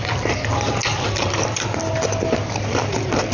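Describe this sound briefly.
Close-up eating sounds.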